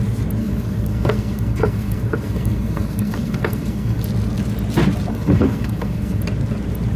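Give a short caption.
Light clicks and taps from handling a plastic toy machine.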